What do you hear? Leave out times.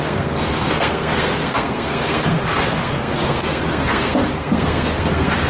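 Lemon bagging and case-packing line running: a steady low hum of conveyor motors under frequent short sharp hisses and clicks from the machinery.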